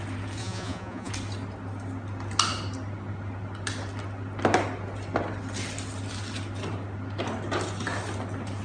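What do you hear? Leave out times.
Small hard plastic pieces, a surprise-egg capsule and a toy figure, handled on a tabletop: a scatter of sharp clicks and knocks with quieter rustling between them, over a steady low hum.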